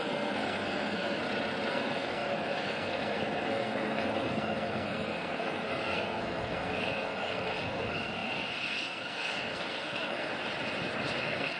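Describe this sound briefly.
John Deere 9620RX four-track tractor's 15-litre Cummins six-cylinder diesel working under load while pulling a chisel plow through the ground, a steady heavy drone with a high whine over it. The sound fades slowly as the tractor moves away.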